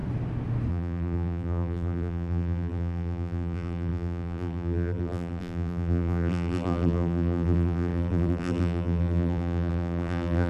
neoscenes: workers at the Argyll Cut
18 November 2009, 09:10